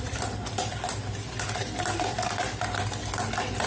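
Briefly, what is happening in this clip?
Spoon stirring a thick mix of ground biscuits, butter and milk in a stainless steel mixer-grinder jar.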